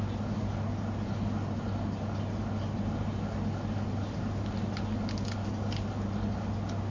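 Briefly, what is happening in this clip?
Steady low machine hum, with a few sharp taps scattered through it.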